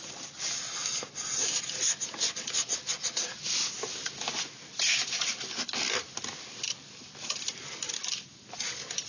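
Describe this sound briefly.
A cloth wiping and rubbing over the body of a Panasonic HMC-152 camcorder in short, irregular scratchy strokes, working into its small parts.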